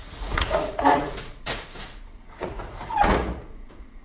Sound effects > Human sounds and actions
Throwing away garbage
Throwing away some garbage while hanging out in the recycling room recording other things. Recorded with a Zoom H1.
garbage, impact, rubbish, throw, throwing, trash